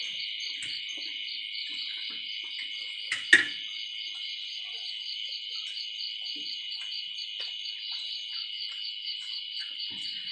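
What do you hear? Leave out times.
Steady high-pitched chorus of insects with a fast, even pulsing, behind faint scattered clicks.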